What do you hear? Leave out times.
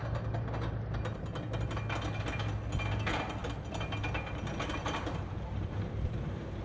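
E&F Miler Hi-Miler coaster train being pulled up its chain lift hill.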